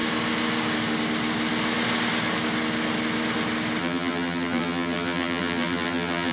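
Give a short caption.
Rally car engine idling steadily with the car standing still, heard from inside the cockpit.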